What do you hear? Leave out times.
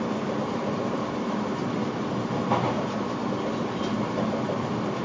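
Electric intercity train running along the track, heard inside the driver's cab: a steady hum and rolling noise.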